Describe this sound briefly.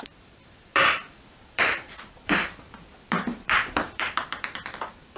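Ping-pong ball bouncing on a hardwood floor: a few hard bounces.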